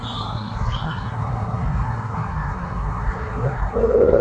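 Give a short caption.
Birds chirping and singing over a steady low rushing background.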